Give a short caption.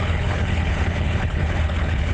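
Vehicle engine running steadily at low speed, a constant low hum with no revving.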